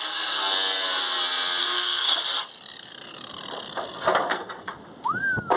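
Angle grinder with a thin cutting disc cutting through corrugated steel sheet: a loud, high, steady grinding whine that stops abruptly about two and a half seconds in. Quieter knocks and scraping of the sheet follow.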